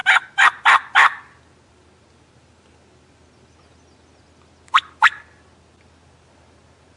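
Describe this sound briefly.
Turkey calls: single sharp clucks and short runs of yelps, in quick series of three and five notes, with a few longer, fuller calls between them. The calls come in spells with pauses between.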